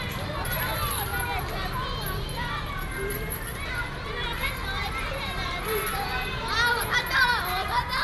Class break time, Primary school students
Taichung City, Taiwan, 22 March 2017